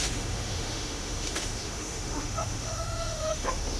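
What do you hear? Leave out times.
Garden ambience.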